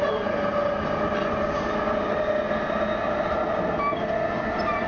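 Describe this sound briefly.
Running noise of a JR East E233-series electric motor car (MoHa E233) heard from inside the car: a steady traction-motor whine over continuous wheel-on-rail rumble.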